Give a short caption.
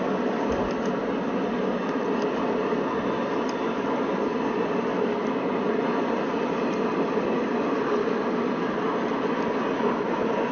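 Model trains running on a layout: a steady rolling din of model freight cars on the track, with a few faint light clicks.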